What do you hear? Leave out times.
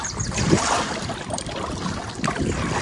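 Wind buffeting the microphone and water lapping as a kayak is paddled along a canal, the sound swelling and easing unevenly.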